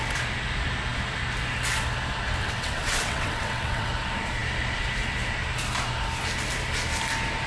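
Low steady hiss with a few faint, brief rustles as a fabric strap is fastened and adjusted around a leg.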